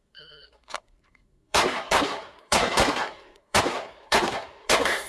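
A shot-timer start beep, then a string of about eight pistol shots fired in quick pairs. Near the end steel targets ring with a thin metallic tone as they are hit.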